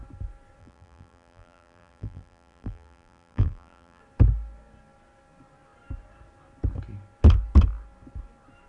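Scattered thumps and clicks of computer keys and mouse buttons, picked up by the computer's own microphone, over a steady electrical hum. The loudest thumps come about three and four seconds in, and a close pair comes about seven seconds in.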